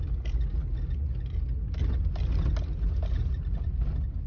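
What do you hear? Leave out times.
A vehicle driving on rough ground, heard from inside the cab.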